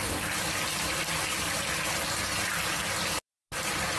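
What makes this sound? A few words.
frying fish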